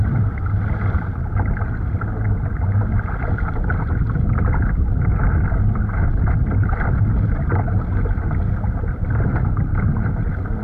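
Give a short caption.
Steady rush and slap of choppy water against a pedal kayak's hull as it moves along, with wind on the microphone.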